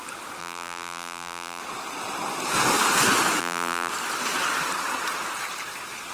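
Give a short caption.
Sea waves breaking and washing in.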